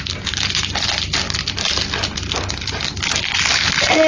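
Crinkly toy-packaging wrapper crumpling and tearing as small fingers pick it open, a dense irregular crackle.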